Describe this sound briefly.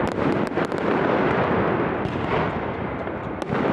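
A large aerial fireworks display.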